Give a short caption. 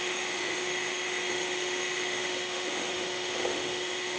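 Handheld electric beater running at a steady speed, whipping cream in a bowl.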